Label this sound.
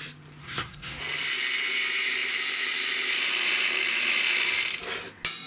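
power tool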